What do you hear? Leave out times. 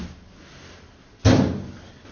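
Three heavy bangs echoing in a large metal-walled shed, the first swelling up more gradually.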